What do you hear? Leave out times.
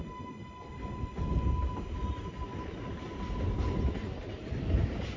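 New York City Subway train of R188 cars pulling out.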